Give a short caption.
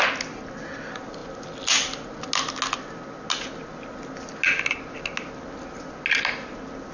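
Close-up chewing and mouth sounds of seafood boil being eaten, broken by many short, sharp clicks and snaps as shrimp and crab shells are peeled by hand.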